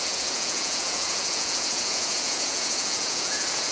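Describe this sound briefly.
Steady high-pitched insect chorus.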